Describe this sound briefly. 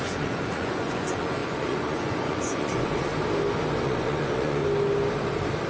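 Steady low engine hum and road noise heard from inside a car cabin as the car moves slowly along a paved street.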